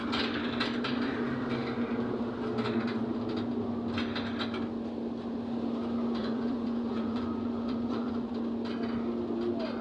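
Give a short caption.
Inside a ZiU-682G trolleybus under way: a steady electrical hum over road rumble and body rattle.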